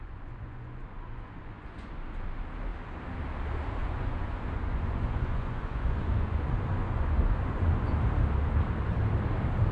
berlin, yorckstraße, underpass to schöneberg, position 2